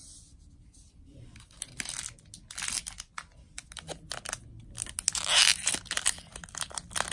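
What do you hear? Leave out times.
Foil wrapper of a Magic: The Gathering booster pack being crinkled and torn open by hand.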